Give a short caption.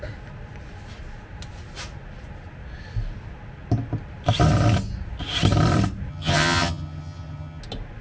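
Cordless drill-driver run in short trigger bursts, driving screws through a metal drawer runner into a chipboard cabinet side.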